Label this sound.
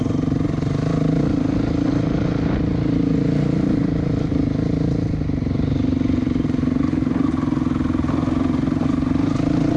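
vehicle engine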